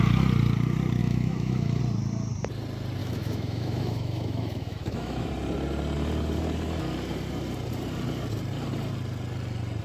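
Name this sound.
motorcycle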